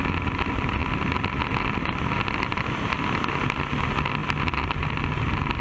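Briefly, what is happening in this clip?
Bandolero race car's single-cylinder Briggs & Stratton engine running hard on track, heard from the cockpit.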